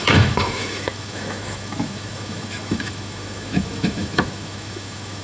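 A few light clicks and ticks as multimeter test probes are set and held against a TV power supply board, with one sharper click just after the start, over a faint low hum.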